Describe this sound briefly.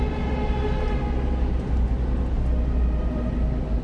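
Steady low road rumble of a car's tyres and engine, heard from inside the cabin while driving through a road tunnel.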